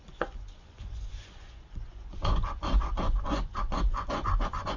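A coin scratching the coating off a $20 Cash Explosion scratch-off lottery ticket: quick rasping strokes, several a second, starting about two seconds in, after a single click near the start.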